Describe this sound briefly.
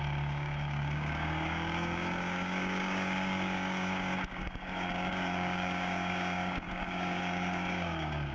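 Motorcycle engine running on the move.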